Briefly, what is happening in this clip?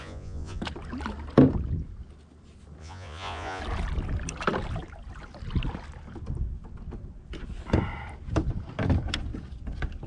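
Kayak paddling: irregular splashes of the paddle blades in calm water, mixed with short knocks of the paddle against the plastic hull.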